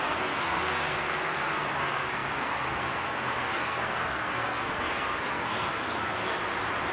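Steady outdoor background noise, an even hiss with no rhythm, with a few faint, short bird chirps scattered through it.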